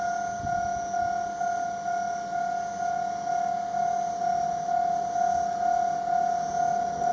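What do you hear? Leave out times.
Railway level-crossing warning bell ringing over and over in a steady pulsing tone, as a train approaches.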